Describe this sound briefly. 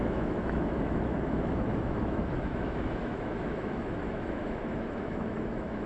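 Wind rushing over the microphone and tyres rolling on asphalt as an e-bike is ridden at about 20 mph: a steady rush with gusty low buffeting.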